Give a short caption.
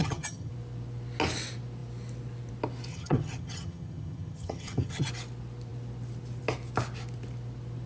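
Chef's knife slicing through a soft sous-vide chicken breast and knocking on a wooden cutting board.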